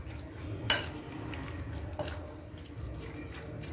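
Metal spoon stirring a wet oats batter full of chopped vegetables in a glass bowl: soft squelching and scraping, with one sharp clink of the spoon against the glass about a second in.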